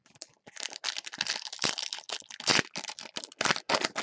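Foil Topps Chrome trading-card pack being torn open and its wrapper crinkled by gloved hands: irregular crackles, sparse at first, then a dense run from about half a second in.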